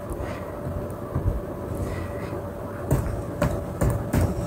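Sharp clicks of a laptop's keys and mouse buttons, a couple of faint ones early and four louder ones close together about three seconds in, over a faint steady hum.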